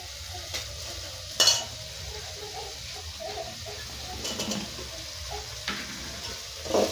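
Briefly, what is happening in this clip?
A spoon stirring in a steaming aluminium cooking pot, clinking and scraping against the metal.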